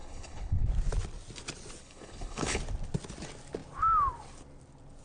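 Cardboard shipping box being torn open by hand, its flaps pulled back: dull thumps about a second in and one sharp crack about halfway through.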